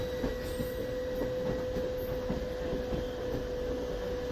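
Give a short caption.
Indian Railways passenger coaches rolling past close alongside, wheels rumbling and knocking over the rail joints, with a steady humming tone throughout.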